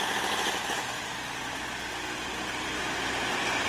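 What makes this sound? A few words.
diesel railcar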